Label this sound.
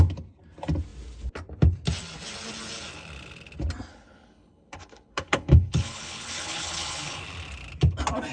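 cordless drill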